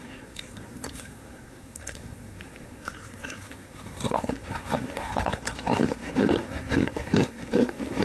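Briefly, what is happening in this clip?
Crisp, brittle food being bitten and chewed close to the microphone.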